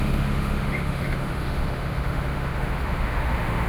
Chengxing Rd., Dongshan Township - walking in the Street
Walking the streets of the town, Morning Market Bazaar, Binaural recordings, Zoom H4n+ Soundman OKM II